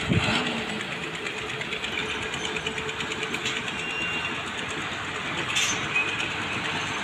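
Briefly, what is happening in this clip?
Diesel cargo trucks running at low speed, a steady engine rumble.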